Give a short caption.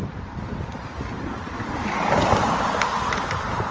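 Wind buffeting the microphone of a bicycle-mounted camera while riding, with a low rumble.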